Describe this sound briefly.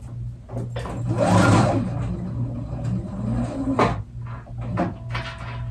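Sewing machine stitching a straight stay stitch in short runs, with pauses and small clicks between as the fabric is turned at the point of the V.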